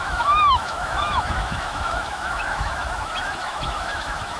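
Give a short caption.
A large flock of waterfowl on tidal flats calling all at once: a steady, dense chorus of many overlapping honks and calls.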